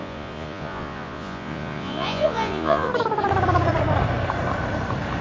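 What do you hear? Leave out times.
A child's high voice in long wordless calls.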